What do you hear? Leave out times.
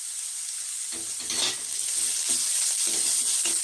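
Chopped onions, green chillies and freshly added curry leaves sizzling in hot oil in a kadai, while a spatula stirs and scrapes against the pan.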